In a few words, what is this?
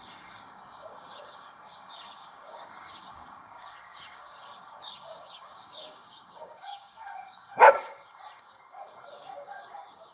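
dog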